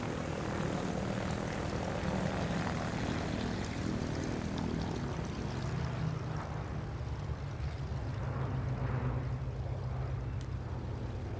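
Rolls-Royce Merlin V12 piston engines of two Spitfire Mk Ia fighters and a Hurricane Mk I running steadily as the propeller-driven formation flies over, the engine note dropping slightly about halfway through.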